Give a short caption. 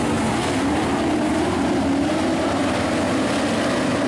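A field of IMCA modified dirt-track race cars running together, their V8 engines making a loud, dense blend with pitches that waver up and down as the pack goes around the track.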